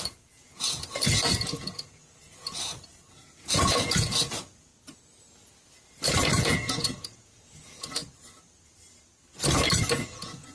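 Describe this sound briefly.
Maytag Model 72 two-stroke engine being turned over by hand at its flywheel, again and again.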